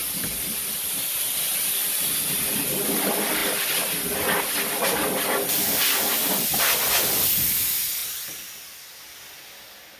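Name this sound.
blow dryer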